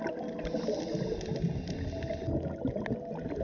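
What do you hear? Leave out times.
Underwater gurgling and bubbling, a dense crackling water noise heard from below the surface, steady throughout.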